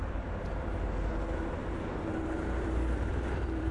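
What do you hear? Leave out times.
Mercedes-Benz O 405 city buses running: an articulated O 405 GN pulls past close by with a heavy engine rumble.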